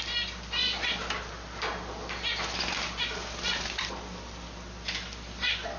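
Java sparrows giving short, high chirping calls in quick runs, with a burst of wing flutter about two and a half seconds in.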